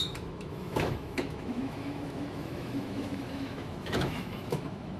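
Electric sliding interior door of a Sydney Trains Waratah carriage working: a clunk about a second in, a steady hum for about two seconds as the door moves, and more knocks near the end, over the steady low hum of the stationary train.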